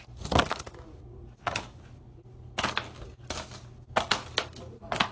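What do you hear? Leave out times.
Playing cards and a plastic puppet head clattering on a desk: a string of sharp, irregular clicks and slaps.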